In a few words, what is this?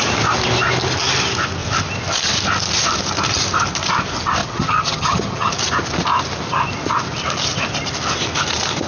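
dog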